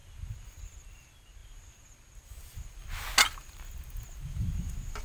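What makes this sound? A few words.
background noise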